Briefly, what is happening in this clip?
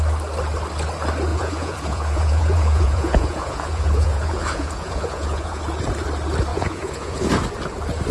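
A shallow creek running, under a steady low wind rumble on the microphone.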